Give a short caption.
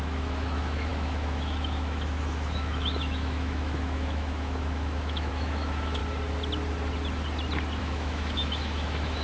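Outdoor background of a steady low rumble.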